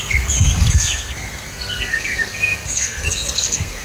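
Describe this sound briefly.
Several birds singing and chirping in short, overlapping phrases, over an outdoor background. Intermittent low rumbles come and go.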